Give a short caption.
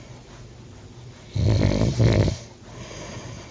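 A man snoring in his sleep.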